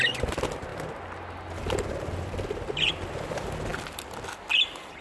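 Budgerigars giving short, high chirps, spaced out at first and then two close together near the end.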